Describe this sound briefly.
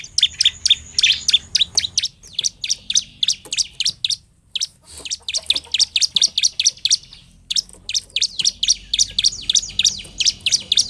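Bar-winged prinia (ciblek) singing.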